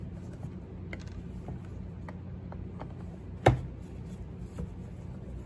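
Screwdriver working screws inside a Bissell ProHeat 2X carpet cleaner's plastic base: scattered small clicks and scrapes, with one sharp clack a little past the middle.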